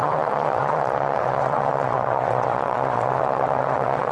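A low, steady motor hum, most likely a small boat's outboard engine, over a constant rush of wind and water. The hum's pitch wavers for about the first second, then holds steady.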